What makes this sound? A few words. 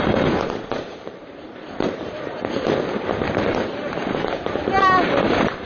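fireworks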